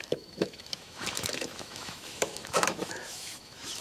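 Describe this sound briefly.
Scattered knocks, rustles and short scrapes of fishing gear being handled as an angler works his rods and a landing net to land a crucian carp.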